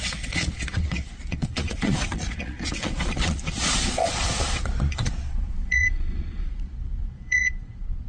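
Nissan Maxima's warning buzzer beeping three times, short high beeps about a second and a half apart, in the second half. Before them come clicks and knocks of the smart key being handled and pulled from the key slot.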